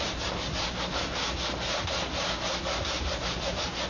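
Whiteboard eraser rubbing across a whiteboard in quick, even back-and-forth strokes as the writing is wiped off.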